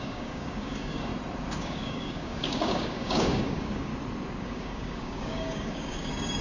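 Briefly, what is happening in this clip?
Helsinki metro M300 train pulling out of an underground station.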